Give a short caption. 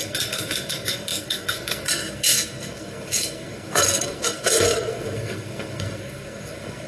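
Kitchen utensils clicking and knocking on a plastic cutting board and a glass bowl, with a fast even run of clinks as the beaten egg in the glass bowl is stirred.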